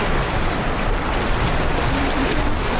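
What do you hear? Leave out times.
Wind buffeting the microphone in uneven gusts over a steady rush of waves and surf.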